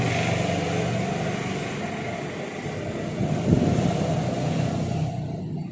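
A motor vehicle going past, its engine and road noise holding steady and then fading away near the end.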